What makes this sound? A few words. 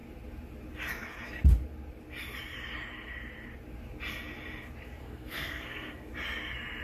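desk noise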